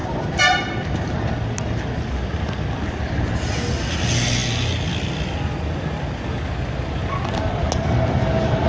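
Vintage Blackpool balloon double-deck tram running along street track and passing close, its low rumble steady at first, then a steady whine that grows louder over the last few seconds as it comes alongside. A short horn toot about half a second in.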